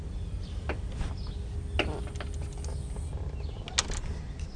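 Steady low rumble of a distant airplane, with several sharp clicks, the loudest about three and a half seconds in, as a screen door is handled.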